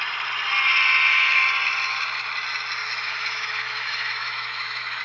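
HO scale model freight train, led by a CSX ES44AC model locomotive, running along the track: a steady rattle and whir of wheels on rail and the model's motor. It gets louder from about a half to one and a half seconds in as the locomotive passes close.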